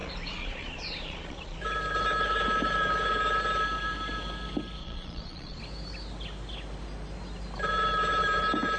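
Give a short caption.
Birds chirping.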